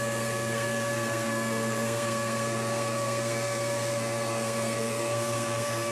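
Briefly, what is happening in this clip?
Pneumatic random orbital sander running on a guitar neck during finish sanding, over a constant low hum.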